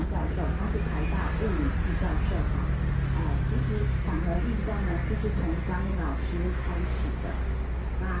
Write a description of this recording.
the event to stage 24-hour hunger strike, against nuclear power, Sony PCM D50 + Soundman OKM II